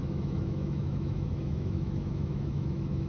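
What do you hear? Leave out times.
Rolls-Royce Trent 892 turbofan engines of a Boeing 777-200ER running at takeoff thrust, heard inside the cabin over the wing.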